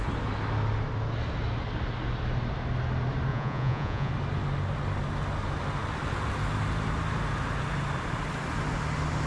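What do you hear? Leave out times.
Car driving on city streets: steady engine hum and tyre noise on the road.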